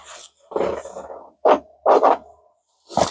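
Mouth sounds of a man puffing on a briar tobacco pipe: a soft draw, then several short, sharp smacks and pops at the stem, the two loudest just past the middle.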